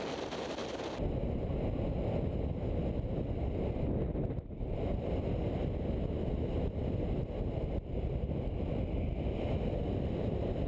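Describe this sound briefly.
Wind rushing over the microphone of a camera carried at speed down a hill, with inline skate wheels rumbling on asphalt.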